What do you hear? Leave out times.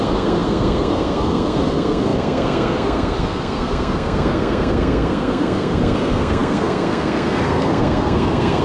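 Ocean surf breaking and washing up a sand beach in a steady rush, with wind buffeting the microphone.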